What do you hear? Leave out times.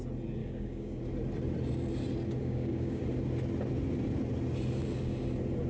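Steady engine and road noise inside a moving car's cabin: a constant low drone, with a few faint clicks.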